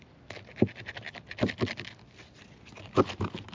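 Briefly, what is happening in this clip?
Fillet knife cutting through a snapper on a plastic cleaning board, a run of short scrapes and crunches as the blade works through skin, scales and rib bones.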